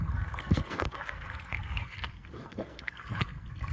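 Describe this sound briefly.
A dog wading in shallow water, the water sloshing and splashing around its legs.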